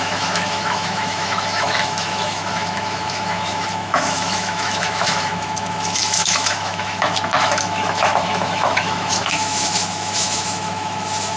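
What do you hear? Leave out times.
Kitchen utensil stirring, scraping and clinking against cookware, with scattered sharp clicks.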